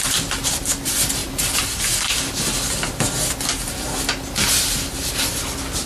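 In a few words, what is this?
paper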